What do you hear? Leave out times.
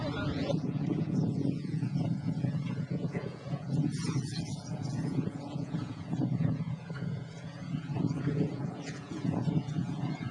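Diesel engine of a Case backhoe loader, bogged down in wet sand, running steadily, with people's voices talking over it.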